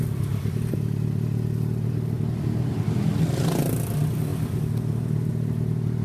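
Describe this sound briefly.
Tuk tuk engine running steadily, heard from the open passenger compartment while riding in traffic.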